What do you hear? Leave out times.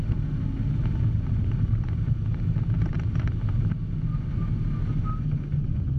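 Unimog 404's petrol six-cylinder engine running steadily under way, heard from inside the cab.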